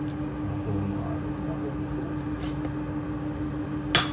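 A steady mechanical hum with one constant low tone, with faint scrapes of a metal utensil moving food in a stainless steel pot of soup, and one sharp metallic clack near the end.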